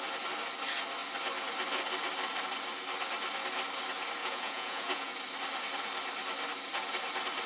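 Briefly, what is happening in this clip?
Milling machine running.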